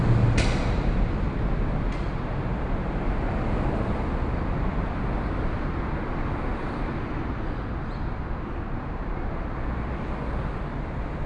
大直橋, Taipei city - Traffic Sound
Traffic Sound
Binaural recordings, ( Proposal to turn up the volume )
Zoom H4n+ Soundman OKM II